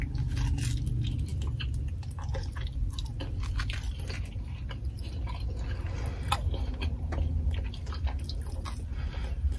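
A person chewing a mouthful of thin-crust pepperoni and sausage pizza: soft, irregular crunches and mouth clicks over a low steady hum.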